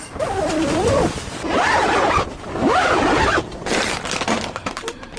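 Rustling, crinkling handling noise, with a few short wordless vocal sounds that rise and fall in pitch.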